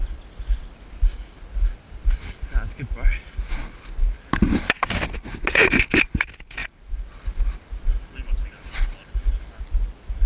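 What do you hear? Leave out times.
Wind buffeting the camera microphone during a fast downhill ride, as an uneven low rumble.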